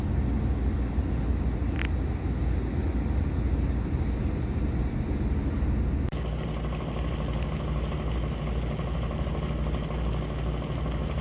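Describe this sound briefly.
Steady low rumble of a boat's engine heard from aboard the moving vessel.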